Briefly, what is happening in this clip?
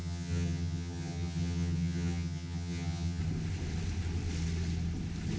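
A boat engine running with a steady low drone.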